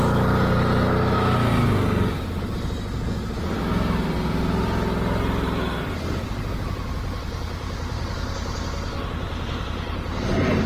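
Can-Am side-by-side engine running hard under load while it is stuck in deep, wet sand and tethered to a tow strap. It drops back suddenly about two seconds in, runs lower, then picks up again near the end.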